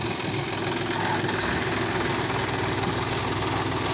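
Diesel engines of two farm tractors, a New Holland and a John Deere, running steadily at low revs.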